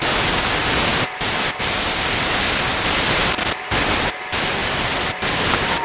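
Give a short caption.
Airbrush spraying paint, a hiss that comes and goes as the trigger is pressed and released.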